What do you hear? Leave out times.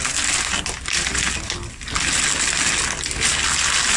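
Plastic pasta bag crinkling as dry tube pasta is poured from it into a pot of boiling water, a busy patter of small clicks and rustles.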